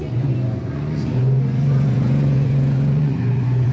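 A motor engine running with a steady low drone, growing louder about one and a half seconds in.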